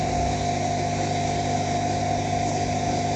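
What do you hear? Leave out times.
Steady electric hum of aquarium equipment, several fixed tones that do not change.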